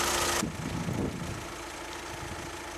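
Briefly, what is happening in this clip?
A vehicle engine idling with a steady hum over street noise.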